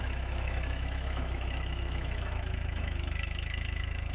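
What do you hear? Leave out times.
Small vintage farm tractor engine running steadily at low revs, with a low, even drone, as the tractor moves off slowly.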